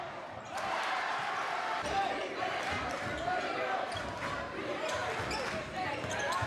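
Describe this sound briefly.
Live basketball game sound in a gym: a basketball dribbling on the hardwood court, over steady crowd chatter and voices in the hall.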